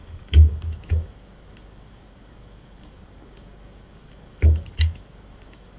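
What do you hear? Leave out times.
Computer mouse clicking irregularly, singly and in quick pairs, each click with a dull thump, during clone-stamp retouching. The clicks come in clusters.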